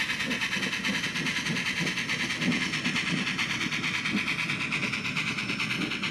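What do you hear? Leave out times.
Bachmann Spectrum 4-8-2 Mountain model steam locomotive's onboard sound playing simulated steam running sounds while the train moves.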